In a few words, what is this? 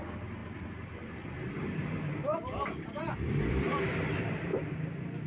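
car engine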